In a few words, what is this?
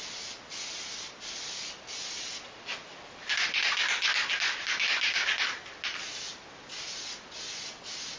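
spray can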